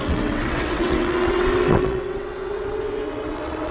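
Electric bike hub motor whining at full throttle, the whine rising slowly in pitch as the bike gathers speed, over a steady rushing noise of wind and fat tyres on concrete. A single bump about two seconds in.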